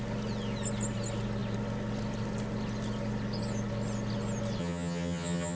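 A steady low hum, with small birds chirping faintly now and then.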